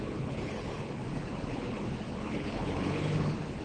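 Road traffic noise from cars passing on a city street, steady, swelling slightly near the end.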